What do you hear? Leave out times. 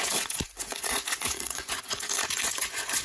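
A trading-card cello pack wrapper being torn open and crinkled in the hands.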